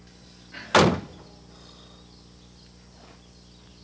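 A single sharp bang about a second in that dies away quickly, over a faint steady low hum.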